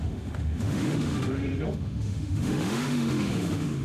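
Engines of two staged mud drag pickup trucks idling and being revved at the starting line, with a low steady rumble and the pitch rising and falling about two and three seconds in.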